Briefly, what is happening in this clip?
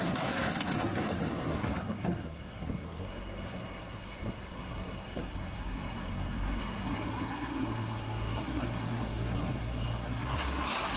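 A stack of long pipes sliding off a forklift's raised forks and clattering to the ground, with the forklift's engine running on afterwards, rising a little in pitch.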